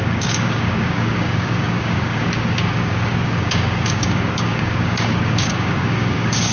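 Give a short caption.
Scattered light metal clinks and a few brief rattles of hand tools and bolts, over a steady low hum.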